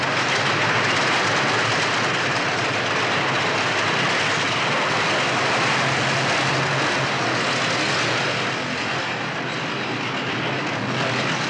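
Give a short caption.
A column of tanks moving along a street.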